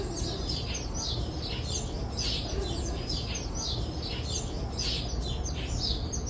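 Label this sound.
bird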